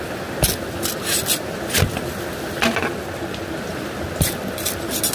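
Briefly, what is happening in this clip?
Large knife splitting and trimming green bamboo into thin strips: a string of irregular sharp cracks and clicks.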